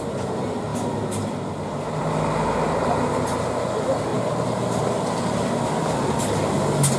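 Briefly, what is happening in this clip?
Diesel engines of decorated medium-duty trucks moving slowly through an intersection, mixed with street traffic noise.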